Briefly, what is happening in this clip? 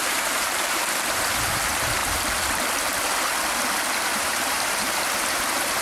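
Creek water running steadily over and through a beaver dam of sticks and branches.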